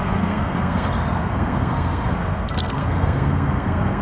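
A car engine idling steadily, a low, even rumble, with a couple of quick clicks about two-thirds of the way through.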